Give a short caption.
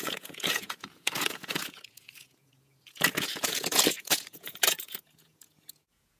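Plastic wrapping and card packaging being handled and shuffled by hand, crinkling and rustling.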